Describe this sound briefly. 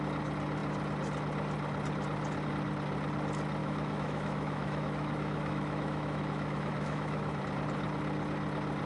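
Scania truck's diesel engine idling steadily.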